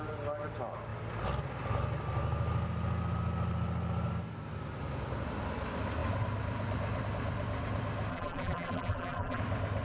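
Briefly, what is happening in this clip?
Turbocharged diesel engine of a John Deere Super/Pro Stock pulling tractor at full throttle under the load of the sled, with a high turbo whine that climbs as it launches.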